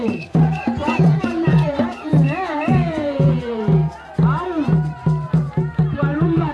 Freedom Square, Binga, Zimbabwe - Women's Day Celebration
recordings from the first public celebration of International Women’s Day at Binga’s urban centre convened by the Ministry of Women Affairs Zimbabwe